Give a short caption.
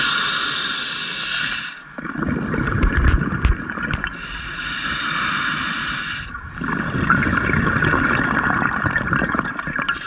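Scuba diver breathing through a regulator underwater.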